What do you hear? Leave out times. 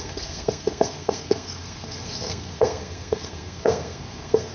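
Marker writing on a whiteboard: quiet, irregular taps and short strokes as letters and symbols are written.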